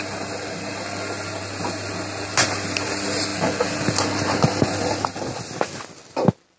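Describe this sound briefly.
Gorenje WA 50050 front-loading washing machine in its wash cycle: steady motor hum as the drum turns the laundry, with scattered clicks and knocks.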